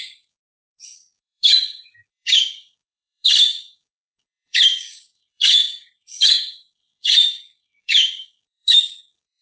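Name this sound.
budgerigar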